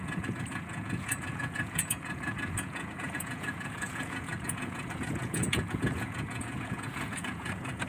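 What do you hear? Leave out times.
Fishing boat's engine idling steadily, with scattered sharp clicks over it.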